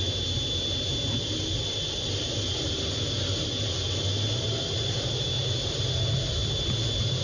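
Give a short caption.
F/A-18's twin jet engines running steadily, heard from inside the closed cockpit: an even low rumble with a steady high-pitched whine over it.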